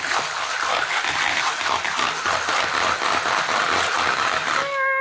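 Hand-cranked rotary egg beater whisking eggs in a ceramic bowl: a rapid clattering whir of the beaters against the bowl, which stops about five seconds in. The eggs are being beaten until fluffy.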